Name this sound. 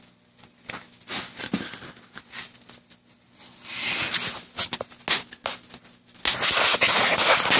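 scraping noise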